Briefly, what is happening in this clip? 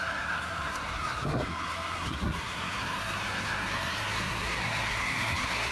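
A siren wails slowly.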